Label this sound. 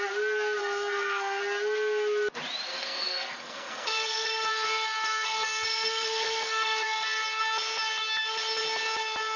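power tool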